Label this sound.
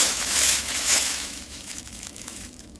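footsteps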